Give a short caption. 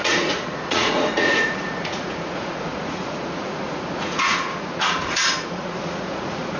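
Steel garage-shelving uprights and beams clanking and knocking together as they are handled and fitted. About a dozen irregular sharp metal knocks, a few ringing briefly.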